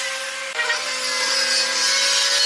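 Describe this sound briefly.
Power tools cutting wood.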